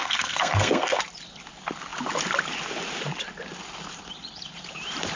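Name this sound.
fish splashing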